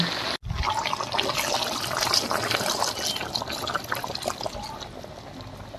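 Water poured from a steel bowl into a karai of cooking chicken curry, splashing and crackling into the hot gravy. It tapers off over the last couple of seconds.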